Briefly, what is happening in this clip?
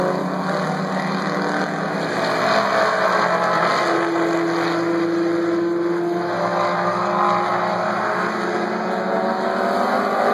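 A field of Pro 4 race cars lapping the oval, several engines running at once, rising and falling in pitch as they accelerate down the straights and lift for the turns.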